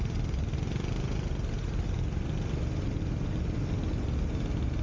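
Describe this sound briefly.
WMoto RT3 250 cc maxi scooter on the move: its engine running under a heavy low rush of riding wind on the camera microphone.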